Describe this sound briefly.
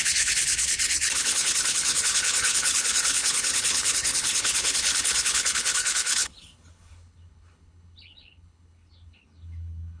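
Metal pulley side plate rubbed flat by hand against a granite surface plate.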